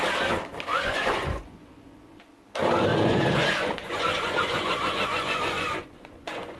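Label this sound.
toy car motor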